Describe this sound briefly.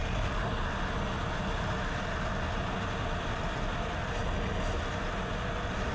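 Honda CR250R's single-cylinder two-stroke engine running as the dirt bike rides at speed, buried in heavy wind rush on the helmet microphone.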